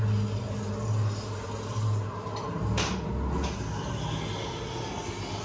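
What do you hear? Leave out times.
Ghost train car running along its track.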